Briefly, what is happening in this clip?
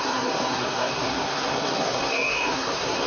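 Steady whir of a laser cutter's fans running, with a faint wavering hum.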